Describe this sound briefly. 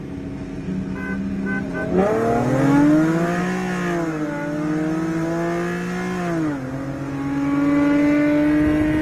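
Infiniti V6 engine under hard acceleration.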